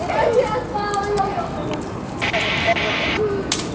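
Indistinct voices in the background, pitched and broken up like distant talk. About two and a half seconds in there is a hiss lasting about a second, and there is a sharp click near the end.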